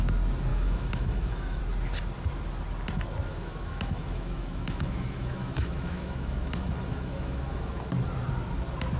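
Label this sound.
computer mouse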